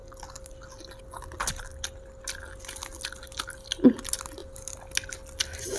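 Mouth chewing raw mature jengkol (dogfruit), with crisp crunches and wet clicks at an uneven pace.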